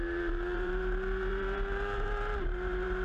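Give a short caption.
Racing motorcycle engine heard from an onboard camera, running at high revs with its pitch slowly rising and falling.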